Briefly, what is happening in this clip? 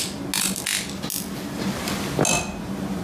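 Small metal clicks and clinks of mounting hardware being handled and a ratchet wrench being worked on the pod-light bracket bolt, irregular.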